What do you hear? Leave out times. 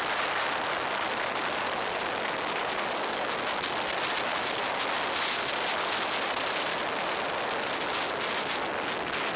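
Wind rushing over the camera microphone of a moving motorcycle: a loud, steady hiss that drowns out the engine and road.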